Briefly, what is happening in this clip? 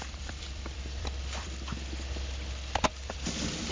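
Sliced kabocha pumpkin and onion frying in a nonstick pan: a steady sizzle and crackle, with repeated scrapes and taps of a spatula as the vegetables are stirred, over a steady low hum.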